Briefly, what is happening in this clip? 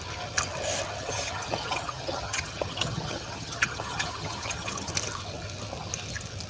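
Close-miked wet eating sounds: chewing and lip smacks, with fingers squishing rice and curry on a steel plate, as many small irregular clicks and squelches.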